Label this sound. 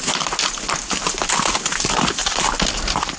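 mule hooves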